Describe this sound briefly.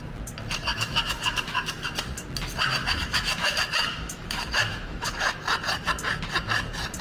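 Hand file or deburring tool scraping along the edges of a freshly CNC-milled metal plate, in quick strokes that come in several bursts, with a ringing tone from the plate.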